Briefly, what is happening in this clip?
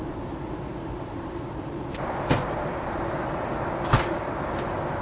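Steady airliner cabin noise from the engines and rushing air.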